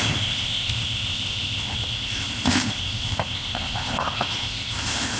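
Steady high-pitched insect drone, with a few scattered sharp clicks and snaps from dry leaves and twigs being handled in the second half.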